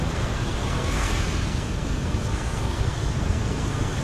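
Motor scooter ride: steady wind rush on the microphone over the scooter's engine and road noise while riding along at speed.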